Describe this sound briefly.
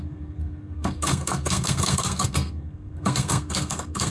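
1975 Olivetti Lettera 25 portable manual typewriter, its bottom padded, being typed on.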